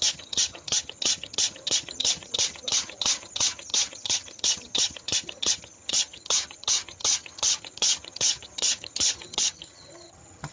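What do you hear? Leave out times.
Hand trigger spray bottle pumped rapidly, wetting a rusty cleaver blade.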